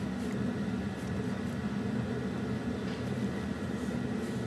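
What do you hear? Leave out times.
A steady low hum of room background noise, even in level throughout, with a few faint soft ticks.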